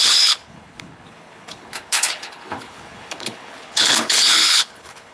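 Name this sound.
impact driver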